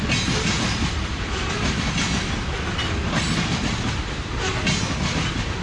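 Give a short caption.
Freight train of tank cars rolling past: a steady low rumble of steel wheels on the rails, broken by repeated clickety-clack of the wheels.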